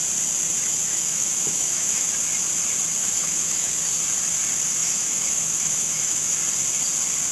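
Steady high-pitched chorus of insects from the riverside tropical forest, an unbroken shrill hiss.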